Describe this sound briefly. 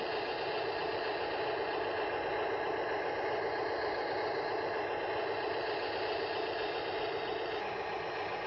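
Huina 583 radio-controlled wheel loader running.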